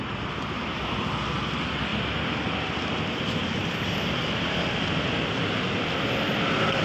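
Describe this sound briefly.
Road traffic noise from a busy street, a steady rush of passing cars.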